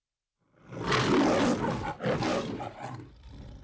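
The MGM trademark lion roar. After a short silence a lion roars loudly about a second in, breaks off briefly, roars a second time, then fainter rumbling dies away near the end.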